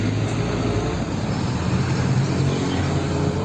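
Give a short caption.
Heavy diesel dump truck driving past: a low, steady engine hum under road and tyre noise.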